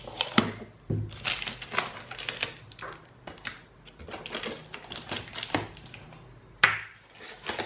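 Small pocket knife slitting the packing tape on a cardboard box, then the cardboard flaps and box being handled, with irregular scraping and sharp clicks. A louder sharp snap comes about six and a half seconds in.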